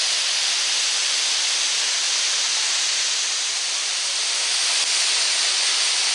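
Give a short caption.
Sgwd yr Eira waterfall: the steady rush of falling water and spray.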